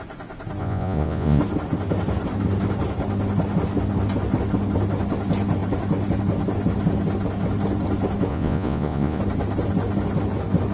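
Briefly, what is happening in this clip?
A 1994 Bompani BO27027 washer dryer tumbling its wash: the drum motor hums steadily as it turns the load through the soapy water.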